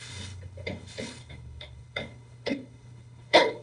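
A woman's breath and mouth sounds without words: a short hissing inhale, a few small clicks, then one brief, loud cough-like burst near the end. A low steady hum runs underneath.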